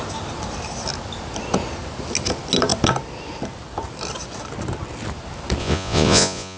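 Needle-nose pliers working a hairpin cotter pin out of the castle nut on an outboard's propeller shaft: scattered sharp metal clicks and scrapes, loudest in a cluster about two and a half seconds in and again about five and a half seconds in.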